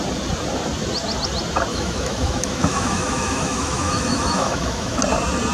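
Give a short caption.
Outdoor ambience: a steady background hush with a faint low rumble, a few brief high chirps, and three sharp clicks.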